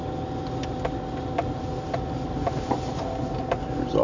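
Inside a car rolling slowly: a low steady engine and road hum with a faint steady whine, and light ticks about twice a second.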